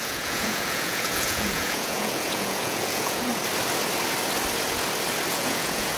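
Shallow rocky river rushing steadily over stones.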